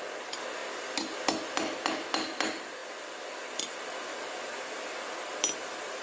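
Claw hammer striking a steel rod laid over a small block while shaping blacksmith tongs. The sharp metallic blows come as a light tap, then a quick run of six at about three a second, then two single blows spaced apart.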